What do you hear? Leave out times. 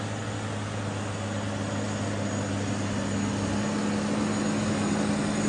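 Deutz-Fahr Agrotron tractor's diesel engine working hard under load as it pulls a reversible plough through stubble, with a steady low hum.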